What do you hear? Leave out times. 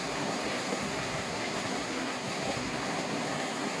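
Steady rushing of running water, a river flowing or falling over rocks.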